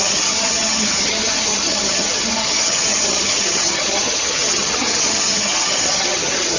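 Steady hiss, strongest in the high register, with a faint low hum coming and going beneath it.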